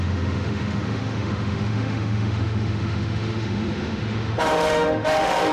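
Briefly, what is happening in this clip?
Kansas City Southern de México diesel locomotives passing at close range, their engines giving a steady low drone.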